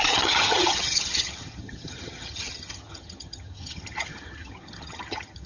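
A short splash of water lasting about a second and a half at the start, then faint water sounds and a few small clicks.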